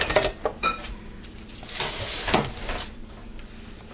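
Light kitchen handling noises: a few soft knocks and a stretch of rustling about halfway through.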